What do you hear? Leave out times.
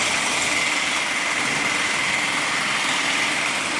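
Angle grinders cutting steel bar, a loud, steady high whine over dense grinding noise that carries on almost without a break.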